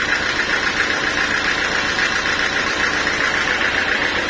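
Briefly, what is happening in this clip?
Band sawmill machinery running with a steady mechanical drone, with a few sharp knocks from the log clamps and the timber on the carriage.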